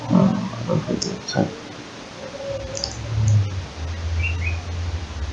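A few faint computer mouse clicks over a low steady hum.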